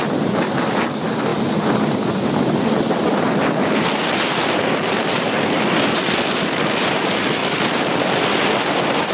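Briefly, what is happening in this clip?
Steady wind buffeting the microphone over the rush of water, heard from aboard a moving motorboat.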